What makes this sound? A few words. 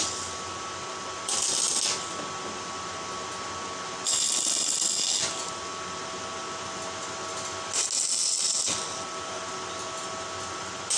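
arc welder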